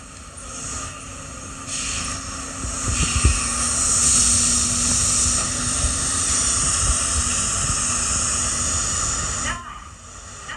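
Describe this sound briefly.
A Kintetsu train at the station platform giving off a long, loud hiss.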